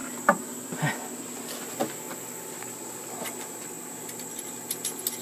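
A few light knocks and clicks of handling, the loudest about half a second in, over a steady faint high-pitched whine; no drill runs.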